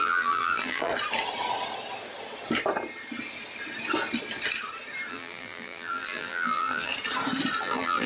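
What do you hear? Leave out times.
Vacuum cleaner running with a whistling squeal at the suction, while batteries clink and rattle irregularly as they are sucked up through the metal wand and hose.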